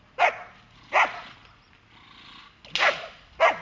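German Shepherd Dog barking: four sharp single barks, two near the start and two close together about three seconds in.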